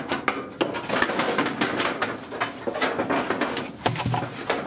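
Dry hay rustling and crackling as it is stuffed by hand into galvanized steel chicken nest boxes, with irregular light knocks and clatter throughout.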